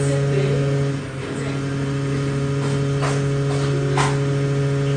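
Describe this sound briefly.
Steady electrical hum made of several constant tones, with a few faint short clicks scattered through it.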